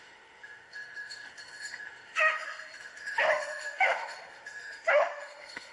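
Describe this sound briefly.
Rabbit hounds baying in bursts while trailing a swamp rabbit.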